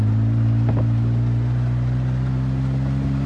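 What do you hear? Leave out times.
Side-by-side utility vehicle's engine running as it is driven along a gravel road, its pitch rising and falling slowly with speed.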